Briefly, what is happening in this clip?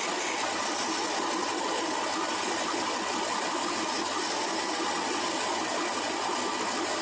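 A wood lathe runs steadily with a faint motor whine while a hand turning tool cuts a small spinning wooden spindle.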